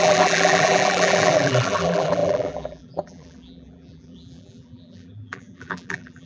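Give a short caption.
Countertop blender running steadily as it purées a thick avocado salsa.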